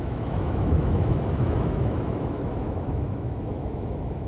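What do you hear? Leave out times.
Sea waves at high tide breaking on a cobble beach and washing up over the rounded stones.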